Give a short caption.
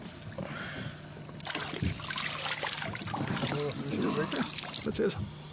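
Water splashing and sloshing beside a small fishing boat.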